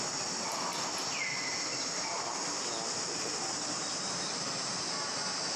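Steady high-pitched chorus of insects droning without a break, with one short falling chirp about one and a half seconds in.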